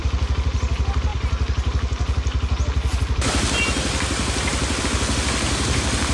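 A steady low motor throb pulsing many times a second. About halfway in, a loud rushing hiss of rain and churned floodwater joins it, as a vehicle ploughs through the flooded street.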